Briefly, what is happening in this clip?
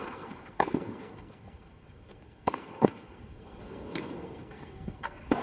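Tennis rally on a grass court.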